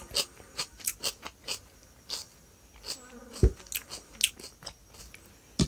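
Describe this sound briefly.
Hand mixing rice with dal and fried vegetables on a plate, picked up close: a long run of quick, sharp, faint clicks.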